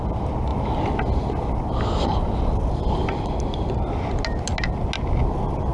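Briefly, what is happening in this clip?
Steady outdoor background hiss with a few scattered sharp clicks from the fishing rod and reel being handled.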